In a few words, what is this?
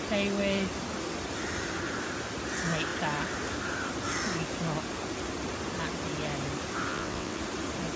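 bird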